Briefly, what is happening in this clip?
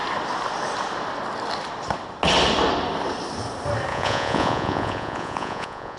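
Ice hockey play in an indoor rink: scattered clicks and taps of sticks and skates on the ice.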